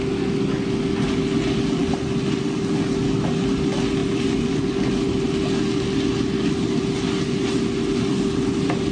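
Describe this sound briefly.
Sliced deer meat sizzling in a frying pan as it is stir-fried, with small clicks from the wooden spatula, all over a loud, steady machine hum.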